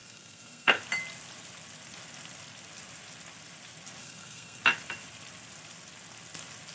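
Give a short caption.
Onion, ginger-garlic and tomato masala sizzling gently in oil in an aluminium wok, a faint steady frying hiss.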